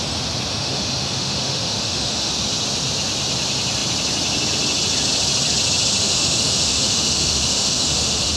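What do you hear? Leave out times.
Insect chorus, a dense high buzzing hiss that swells and fades slowly several times, over a steady low background rumble.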